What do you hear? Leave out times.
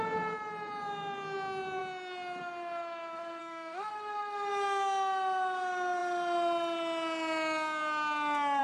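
Fire apparatus sirens on a code-3 response.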